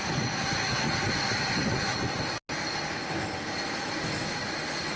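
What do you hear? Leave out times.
Vertical milling machine cutting metal blocks.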